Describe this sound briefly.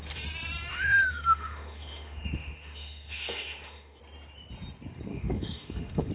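Wind chimes tinkling, with scattered high ringing notes.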